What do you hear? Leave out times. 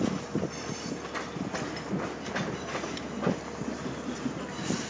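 Trains rolling through the station's switches: steel wheels clicking over rail joints and frogs.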